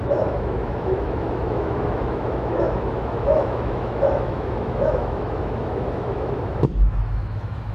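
A dog barking in short, high yips about once a second, with a denser, louder run of yips near the end, over steady background noise.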